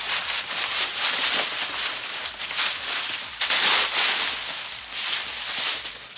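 Dry fallen leaves rustling and crunching as raccoons move and forage through them, loudest about three and a half seconds in.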